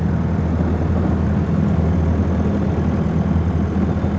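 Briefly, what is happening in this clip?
A fishing boat's diesel engine runs as a steady low hum.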